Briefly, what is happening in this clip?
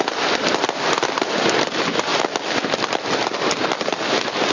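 Mandarin Fireworks Z-shape 30 mm cake (CZR-30-128) firing a rapid, dense barrage of shots and salute reports with crackling bursts.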